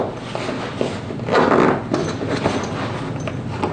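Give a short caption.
Fabric rustling and scraping as a stuffed pillow is crammed into its zippered cloth cover and the zipper is worked, with a few short louder bursts of handling noise.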